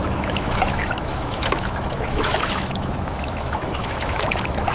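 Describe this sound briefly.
River water splashing and lapping against a kayak hull as the boat moves, with scattered irregular knocks and ticks over a low steady hum.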